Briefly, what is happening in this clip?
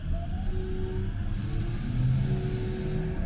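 Tokyo Metro 08 series electric train with Mitsubishi IGBT VVVF inverter drive accelerating: the traction motors' whine climbs steadily in pitch over the rumble of wheels on track, heard from inside the car.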